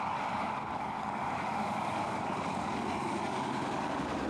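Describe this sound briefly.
Highway traffic going by close at hand: a steady tyre and engine noise.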